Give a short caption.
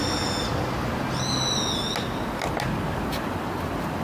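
Outdoor ambience.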